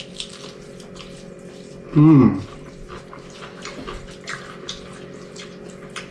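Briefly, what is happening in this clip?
Close-miked eating sounds: wet mouth clicks and smacks of chewing, scattered irregularly.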